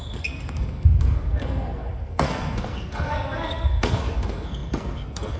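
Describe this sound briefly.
Badminton rackets hitting shuttlecocks in a run of sharp smacks, several louder ones ringing on in a large gym hall, mixed with short sneaker squeaks on the wooden court floor.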